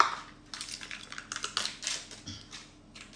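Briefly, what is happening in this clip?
A spatula scooping ricotta out of a plastic tub and knocking against a glass mixing bowl.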